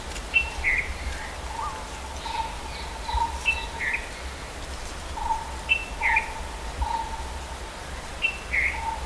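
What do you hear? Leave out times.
Tropical seasonal forest ambience in a stand of bamboo.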